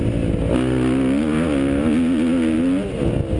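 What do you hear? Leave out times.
Motocross dirt bike engine revving hard.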